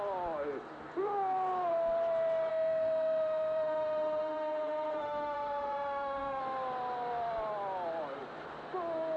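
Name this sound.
commentator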